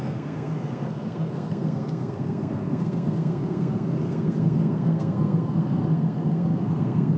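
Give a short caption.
Steady low-pitched cabin noise of an airliner in cruising flight: engine and airflow rumble with no breaks.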